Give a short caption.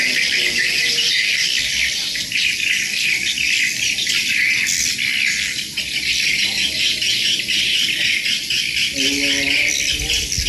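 Dense, steady high-pitched chirping and twittering of small animals, a massed evening chorus that does not let up. Faint lower-pitched calls rise through it a few times.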